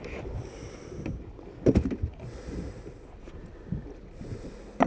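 Sounds aboard a small fishing boat on the water: a steady low rumble of wind and water with a soft hiss that comes and goes, and two sharp knocks on the boat, about two seconds in and near the end.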